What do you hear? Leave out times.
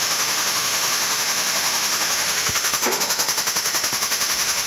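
Air-over-hydraulic pump of a Redline TR1500 trike lift table running on shop air as it raises the table.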